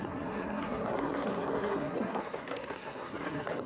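Himiway Cruiser fat-tyre e-bike rolling over a rough surface: a steady rushing noise from the tyres, dotted with small crackles and ticks.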